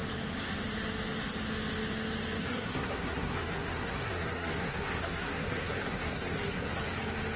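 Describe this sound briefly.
Combine harvester running steadily while threshing rapeseed: a constant engine and machinery drone with a steady hum.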